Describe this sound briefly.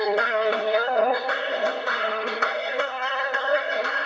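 Several church bells chimed by one ringer working ropes with both hands and feet, keeping up a fast, continuous rhythmic peal of overlapping strikes on several pitches.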